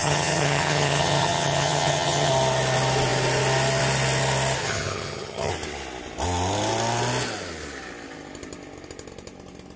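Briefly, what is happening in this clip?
Petrol leaf blower's engine running at a steady high speed.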